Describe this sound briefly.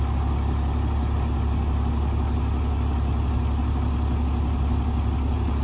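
International DT466 six-cylinder diesel idling steadily.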